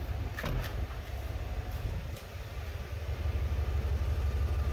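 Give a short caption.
A steady low rumble throughout.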